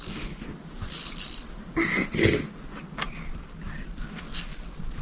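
Cloth rustling and light handling clicks as bedsheet fabric is moved and arranged, in short scattered bursts rather than a steady sound.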